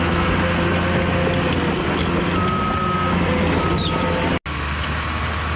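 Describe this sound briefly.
Caterpillar D4 crawler dozer's diesel engine running steadily under load as the blade pushes dirt and rock.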